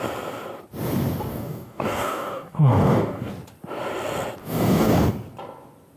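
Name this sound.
breathing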